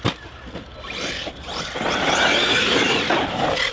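ARRMA Kraton 6S V4 brushless RC truck being driven hard: a sharp knock about a quarter second in, then loud tyre and drivetrain noise from about halfway through.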